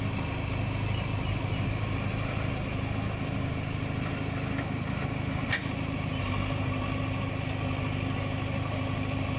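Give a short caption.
Diesel engine of a JCB 3DX backhoe loader running steadily while its hydraulics hold and shift the machine up on its bucket and stabiliser legs.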